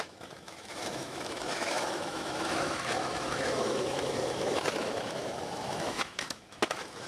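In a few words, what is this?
skateboard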